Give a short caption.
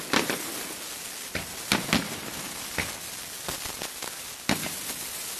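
Fireworks display: aerial shells bursting in quick, irregular succession, several bangs close together at times, over a steady crackling hiss.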